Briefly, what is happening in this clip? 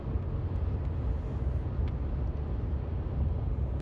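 Steady low road and engine rumble heard inside a moving car.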